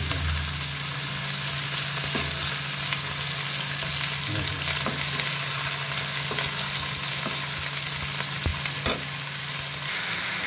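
Thin potato slices and green chillies sizzling steadily in hot mustard oil in a kadhai at the start of frying, with a flat spatula scraping and knocking against the pan every few seconds as they are stirred.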